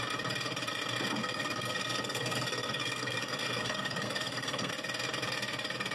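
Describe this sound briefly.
Freezer evaporator fan of a Continental duplex frost-free refrigerator running with a steady mechanical rattling noise, its blades scraping on ice built up around them. This is the sign of a failed defrost, which the owner traces to the control board not starting the defrost cycle.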